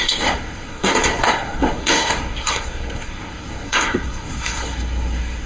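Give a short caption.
Metal ladle clinking and knocking against a stainless steel stockpot and a plastic canning funnel while hot apple juice is ladled into a glass quart jar.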